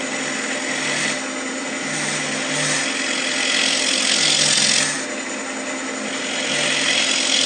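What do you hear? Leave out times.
Wood lathe running at about 1300 rpm with a steady motor hum.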